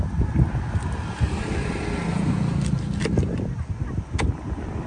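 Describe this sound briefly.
Heavy cleaver chopping through a tilapia onto a wooden stump block, a few sharp knocks apart.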